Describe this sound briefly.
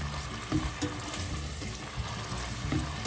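Carrot sticks sizzling steadily as they fry in hot oil in a stainless steel pressure cooker, with a few light taps as they are stirred.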